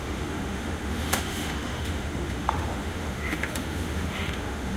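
A plastic vacuum dust canister being picked up and handled, giving a few light clicks and knocks over a steady low hum.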